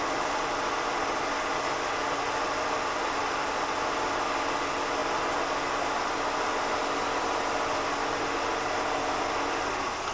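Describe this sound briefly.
Vertical milling machine running, its extra-length end mill cutting a slot, under the loud steady hiss of a mist coolant nozzle blowing air and coolant onto the cutter, with a steady hum of machine tones beneath.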